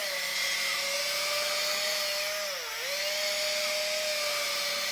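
Cordless drill spinning a 12 mm, 120-grit abrasive honing brush inside a lifter bore of a cylinder head, a steady motor whine. The pitch sags briefly about two and a half seconds in, then picks back up.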